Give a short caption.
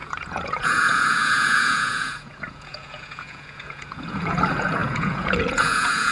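Scuba diver breathing through a regulator underwater: hissing inhalations through the demand valve alternate with gurgling rushes of exhaled bubbles, about five breaths in a slow, regular cycle.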